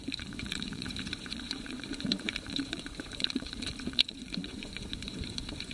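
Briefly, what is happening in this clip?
Underwater water noise picked up by a submerged camera.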